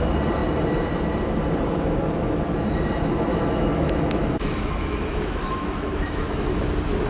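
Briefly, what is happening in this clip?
Electric multiple-unit passenger train running at the platform, wheels on the rails.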